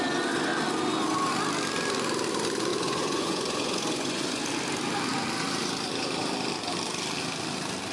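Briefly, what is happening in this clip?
Small go-kart engines running as karts circle the track, the sound swelling and easing as they come nearer and go away.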